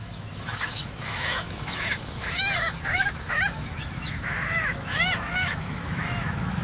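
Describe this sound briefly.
Koak kaok (friarbird) calling: harsh, crow-like calls and several quick runs of short arched notes, over a steady low hum.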